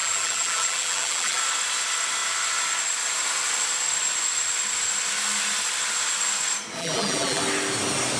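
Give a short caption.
Aluminium being machined with a 45° indexable chamfer mill spinning at 10,000 rpm in a CNC machining centre: a steady cutting hiss with a thin high whine.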